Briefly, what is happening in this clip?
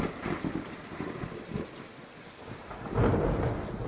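Thunderstorm.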